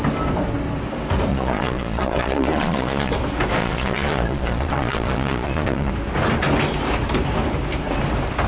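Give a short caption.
Kobelco hydraulic excavator's diesel engine running steadily as it digs among boulders, with repeated knocks and scrapes of the steel bucket against rock and stone.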